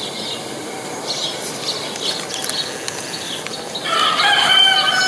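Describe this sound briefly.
Barn swallows perched on overhead wires twittering in short high chirps throughout.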